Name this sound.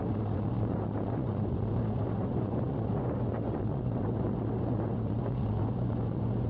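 aircraft engine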